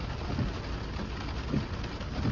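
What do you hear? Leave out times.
Rain falling on a moving car, over a steady hiss of road noise.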